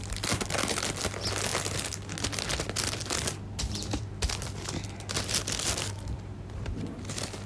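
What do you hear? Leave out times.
Thin clear plastic bag crinkling and rustling in quick irregular crackles as a rapid test cassette and swab are handled and packed into it, over a steady low hum.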